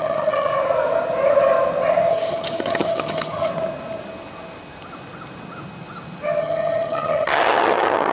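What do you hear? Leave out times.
A pack of rabbit hounds baying on a running rabbit.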